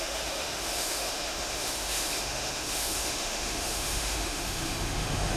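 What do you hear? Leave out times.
Car-wash foam lance spraying snow foam onto a car.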